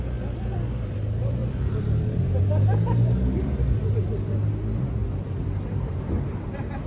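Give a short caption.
City street traffic at a busy junction: car and truck engines running.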